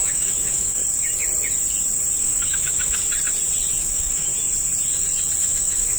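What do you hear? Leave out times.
Steady high-pitched drone of insects.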